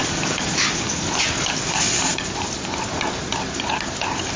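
Spoon stirring melted garlic-and-herb butter in a bowl, with scattered sharp clinks and scrapes of the spoon against the bowl over a steady hiss.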